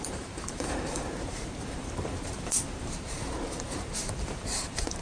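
Small metal screwdriver scraping and ticking inside the split plastic hip of a vintage LJN action figure's leg as it is wiggled to prise out the broken metal T-bar; faint scratching with one sharp click nearly three seconds in.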